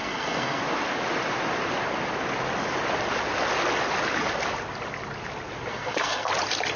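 Steady rushing of sea surf that fades after about five seconds, with a brief voice coming in about six seconds in.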